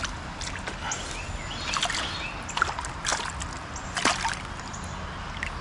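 Hand and a small fish splashing in shallow river water: a few light, irregular splashes over the steady rush of the river.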